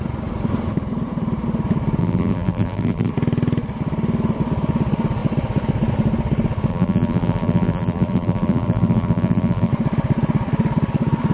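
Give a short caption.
Coleman CT100U mini bike's Predator 212-based single-cylinder engine running hard at speed.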